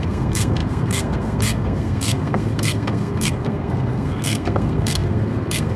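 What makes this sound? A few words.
ratchet wrench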